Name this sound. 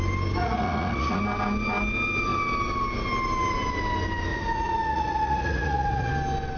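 siren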